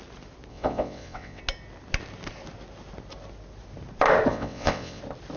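Scattered metal clinks and knocks of a socket and extension bumping against the bracket and underbody while a bolt is being lined up. The loudest knock comes about four seconds in.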